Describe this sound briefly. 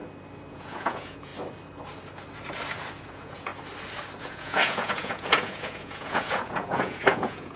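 Handling noise on a workbench.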